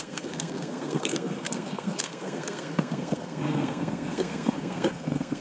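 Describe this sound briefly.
Water lapping against the rocks of a riprap shoreline, with scattered sharp clicks and knocks throughout.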